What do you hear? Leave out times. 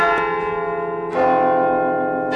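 A bell tone fading away.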